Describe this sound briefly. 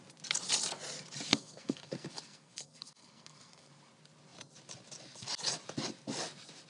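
A book page being folded over a thin metal ruler and creased with a bone folder.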